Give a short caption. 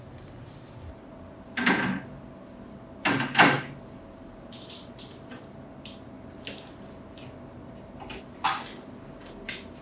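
Lid of a metal sandblasting cabinet being handled.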